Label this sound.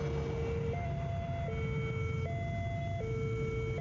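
crossing siren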